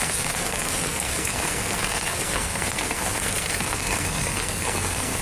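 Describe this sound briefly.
Steady rain, an even hiss made up of many small drop ticks.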